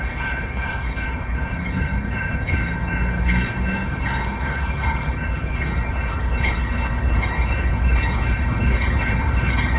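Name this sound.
freight train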